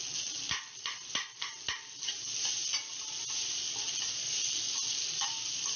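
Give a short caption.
A spatula stirring and scraping boiled potato cubes and fried onions around a metal kadai, with steady sizzling from the hot oil.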